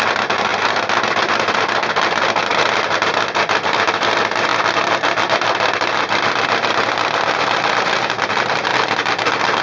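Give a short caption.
Supercharged V8 of a 1977 top fuel dragster running steadily during a warm-up, loud enough to swamp the recording.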